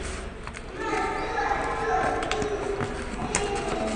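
Indistinct voices talking in the background, with a few sharp clicks from paper being folded and pressed on a tabletop.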